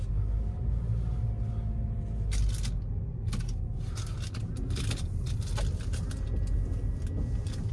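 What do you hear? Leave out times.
Car driving on a wet street, heard from inside the cabin: a steady low rumble of engine and tyres.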